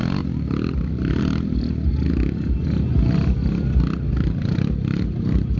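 Small pit-bike engines revving up and down as stunt riders hold wheelies, continuous with a fluctuating pitch.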